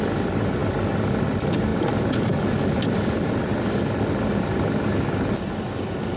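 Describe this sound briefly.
Loud, fluctuating rushing noise of blizzard wind and passing road traffic.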